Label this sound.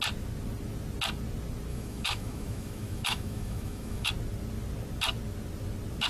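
clock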